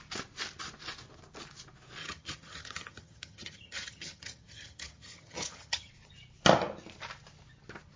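Scissors snipping through a folded sheet of paper in a quick run of cuts, about three a second. About six seconds in comes a single louder rustle of paper.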